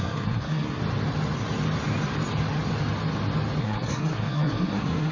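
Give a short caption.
Steady rumble and rushing air rising through a sidewalk subway ventilation grate as a train passes underneath, with a low hum under it.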